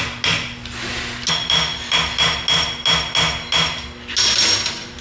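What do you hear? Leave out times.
Metal tool knocking and clinking on an in-line diesel injection pump.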